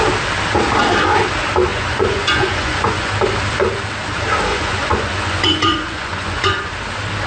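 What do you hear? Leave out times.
A spoon scraping and clicking irregularly against a steel pot as it stirs a masala paste of tomato, onion-garlic-ginger paste, spices and oil frying in it. A sizzle runs underneath; this is the bhuna stage, frying the masala well.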